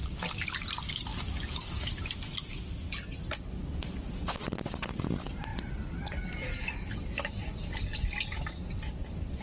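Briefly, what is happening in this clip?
Water splashing and dripping as ripe palmyra palm fruits are rinsed, with many small irregular drips over a steady wash of water.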